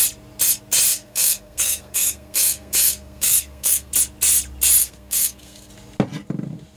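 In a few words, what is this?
aerosol spray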